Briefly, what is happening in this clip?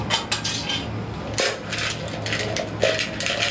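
A metal lid is worked off a clear food jar with a few sharp clicks.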